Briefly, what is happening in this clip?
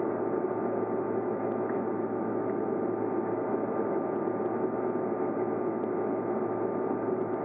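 Steady cabin noise of a Canadair CRJ-200 regional jet climbing after takeoff: the even rush and hum of its two rear-mounted GE CF34 turbofans and the airflow, with a few faint steady tones running through it.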